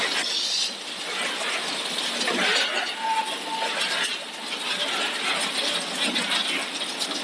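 Fried snack production line running: wire-mesh and cleated conveyors carrying fried bugle snacks, a steady machinery noise with many small clicks. A short steady tone sounds a little past three seconds in.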